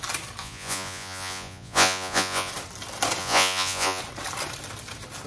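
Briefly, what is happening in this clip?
Thin clear plastic clamshell cookie container crackling and clicking as it is handled and pried open. A steady run of irregular crinkles and snaps.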